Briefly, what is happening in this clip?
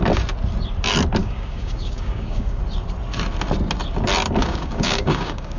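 Hand ratchet with a socket working fasteners.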